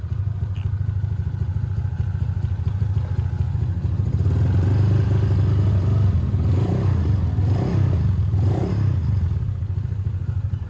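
Honda Vario 150's single-cylinder scooter engine running after a top-end rebuild. The throttle opens about four seconds in, with a few blips, then eases back toward idle near the end. It runs smoothly, free of the rough clattering it came in with.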